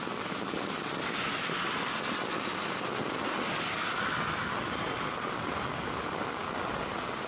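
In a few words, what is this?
rain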